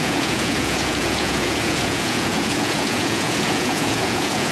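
Heavy rain falling steadily on a backyard: an even hiss with scattered drop ticks.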